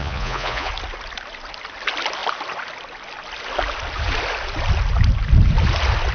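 Small waves lapping and splashing on a lake shore, with wind buffeting the microphone in gusts; the wind eases off from about one and a half to three and a half seconds in, then picks up again.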